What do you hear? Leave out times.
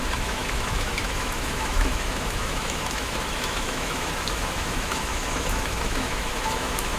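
Steady rain falling on grass, trees and a dirt road, an even hiss throughout.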